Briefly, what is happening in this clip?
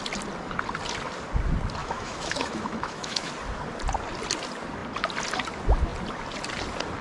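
Sea kayak being paddled on calm water: the paddle blades dip in with small splashes, and water drips off them in many quick, crisp drips. A couple of low wind bumps hit the microphone.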